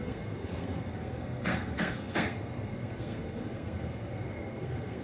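Three quick sharp knocks close together about one and a half seconds in, over a steady low background hum.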